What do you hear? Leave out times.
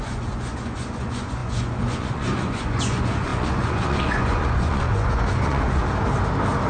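Fingers scrubbing shampoo lather into a man's hair and scalp, a soft steady rubbing, over a low steady hum.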